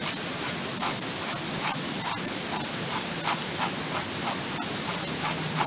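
Crow quill dip pen nib scratching faintly on paper in short hatching strokes, about two to three strokes a second.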